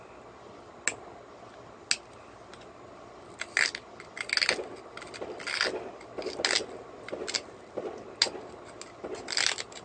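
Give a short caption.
Pressure flaking cherry quartz with a pointed hand flaker.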